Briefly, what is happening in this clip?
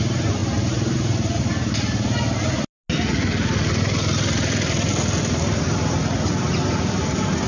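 Steady outdoor background of road traffic with motorbikes and indistinct voices.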